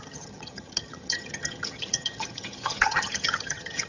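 Water dripping and trickling from blanched spinach leaves squeezed out by hand into a porcelain bowl: a quick, irregular patter of small drips and splashes.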